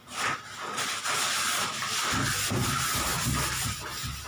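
A whiteboard being wiped clean by hand, a steady dry rubbing swish. A few soft low bumps come in the second half.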